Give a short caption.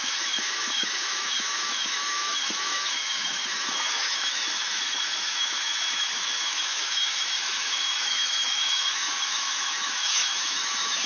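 Household vacuum cleaner with a long hose attachment running steadily with a high whine, vacuuming a car's carpeted cargo floor.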